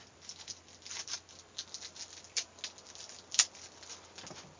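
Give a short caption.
Light, scattered clicks and crinkles from handling a small plastic safety cutter and its packaging.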